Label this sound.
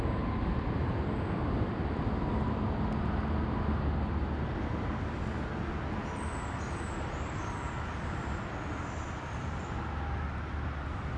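traffic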